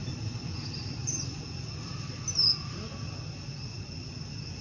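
Steady high insect drone, crickets or cicadas, over a low rumble, with two short high squeaks about a second and two and a half seconds in, the second louder and falling in pitch.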